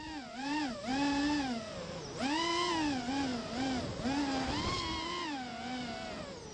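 Racing quadcopter's four EMAX RS2205 2300KV brushless motors and propellers whining, starting abruptly as the quad throttles up and then rising and falling in pitch with each throttle change, recorded on board the quad.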